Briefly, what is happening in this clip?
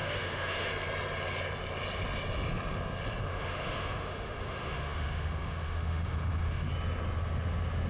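Single-engine piston light aircraft doing a touch-and-go. The propeller engine runs at low power on final, its note falling as the plane passes.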